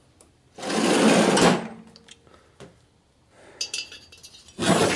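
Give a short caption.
Tools being rummaged and handled in a drawer under a workbench: four or five short bursts of sliding and rattling.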